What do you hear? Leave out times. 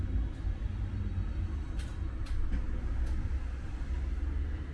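Tram running on its rails, heard from inside the car as a steady low rumble.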